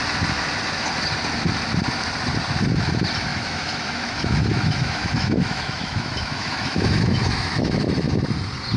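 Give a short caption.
Diesel engine of a trailerless Tata truck tractor unit running as the truck pulls away and drives off, growing fainter as it moves away.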